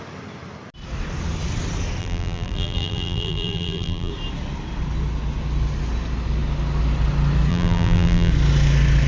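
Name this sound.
road traffic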